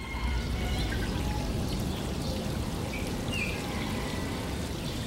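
Steady rushing of running water that fades in at the start, with a few faint short chirps over it.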